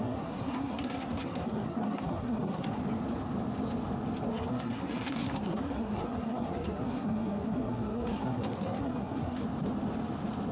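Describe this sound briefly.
London Underground Metropolitan line train running between stations, heard from inside the carriage: a steady rumble and rattle of wheels on track.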